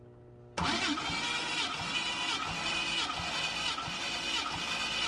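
Twin-turbo Mustang engine being cranked over on its starter motor for a compression test, cutting in suddenly about a second in with a steady, evenly pulsing churn. The cranking builds pressure on the gauged cylinder, and it is a check for air escaping at the open radiator filler, which would mean a cracked cylinder.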